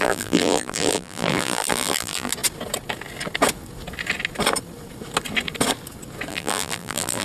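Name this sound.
drill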